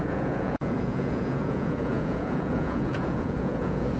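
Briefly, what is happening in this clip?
Class 387 electric multiple unit running at speed, heard from inside the carriage: a steady rumble of wheels on rail.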